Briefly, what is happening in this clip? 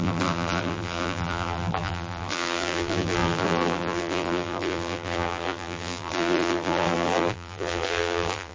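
Oyster shells knocking and clattering against each other during shucking, with frequent sharp clacks and several longer stretches of denser scraping and rattling.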